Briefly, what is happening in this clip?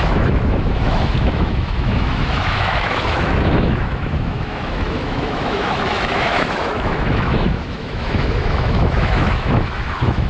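Strong hurricane wind buffeting the microphone, with storm-driven water splashing and washing over a flooded dock.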